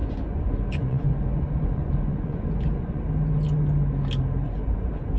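Steady low rumble of a car running, heard inside the cabin, with a few short clicks of chewing and eating. A low level hum holds for about three and a half seconds from about half a second in.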